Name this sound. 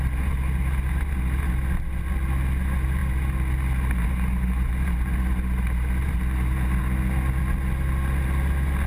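motorcycle engine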